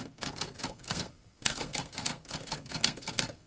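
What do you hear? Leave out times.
Typewriter typing: a quick, irregular run of key strikes.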